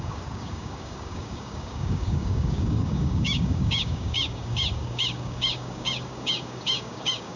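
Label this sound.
prairie dog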